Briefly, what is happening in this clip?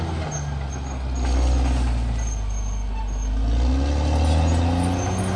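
CAT D6R XL crawler bulldozer's diesel engine working under load.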